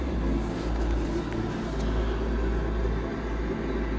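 Steady low hum with a faint even hiss inside a van's cabin, with no distinct events.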